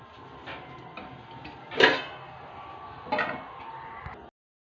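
Steel kitchenware clinking as gravy is served: a ladle knocking on a stainless steel plate and pan, with a loud ringing clang about two seconds in and another a second later. The sound cuts off abruptly after about four and a half seconds.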